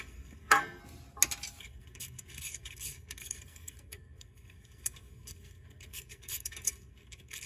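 Metal hardware and hand tools clinking and ticking while a bolt or nut on an A/C compressor mount is fastened by hand: one sharp ringing clink about half a second in, then a run of small irregular ticks, over a steady low hum.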